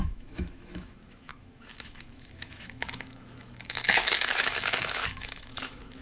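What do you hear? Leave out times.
Biting into a slice of crusty toasted bread topped with mashed avocado and red onion.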